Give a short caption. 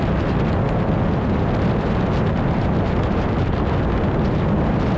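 Steady rush of wind buffeting an outside-mounted camera microphone, mixed with the road and tyre noise of a car driving at highway speed.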